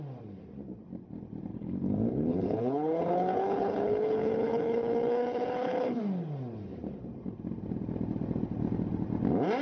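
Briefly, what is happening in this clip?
Yamaha FZS1000's inline-four engine running through a Lextek GP8C carbon silencer, revved on the stationary bike.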